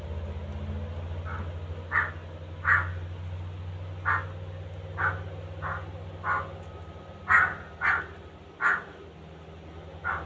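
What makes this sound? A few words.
bird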